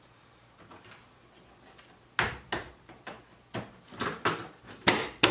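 Plastic interior molding in a 2002 Mazda Miata cockpit being pressed and knocked into place by hand: a quick, irregular run of sharp knocks and snaps, about three a second, starting about two and a half seconds in.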